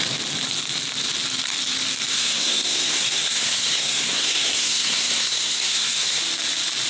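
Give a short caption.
Slices of pork belly and marinated beef sizzling on a hot Korean barbecue grill pan: a steady frying hiss, with a couple of light clicks of metal tongs turning the meat.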